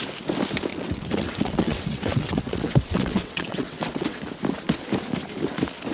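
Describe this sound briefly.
Many irregular knocks, crunches and rustles of people moving and working in dry undergrowth, with faint voices underneath.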